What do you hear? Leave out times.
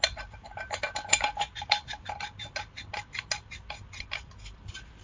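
Detachable handle being fitted onto an Atomy ceramic non-stick frying pan: a few separate clicks and knocks.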